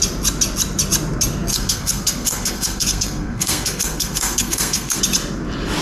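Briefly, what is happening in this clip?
Grooming scissors snipping a schnauzer's coat in long runs of rapid snips, with short pauses between runs. A few louder, brief noises break in between the runs, the loudest things heard.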